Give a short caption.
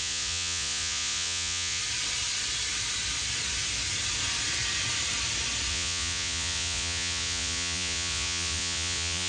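Compressed air hissing steadily through a hose into an exercise ball as it inflates.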